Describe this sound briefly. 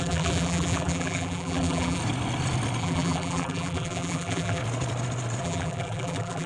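Homemade belt-driven lathe running.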